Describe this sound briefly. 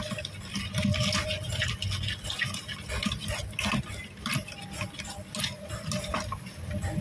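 Syrian hamsters moving about in wood shavings in a plastic bowl: faint, irregular rustling, scratching and clicking.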